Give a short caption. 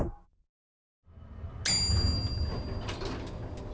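Short snatches of voices with swooping pitch, a brief silence.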